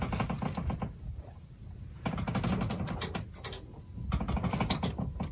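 Wind buffeting the microphone in gusts, a low rumbling that surges and drops, with short knock-like bumps.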